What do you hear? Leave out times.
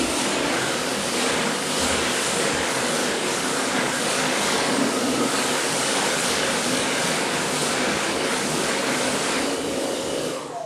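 A loud, steady rushing noise, the strange sound from the other side of a public toilet cubicle.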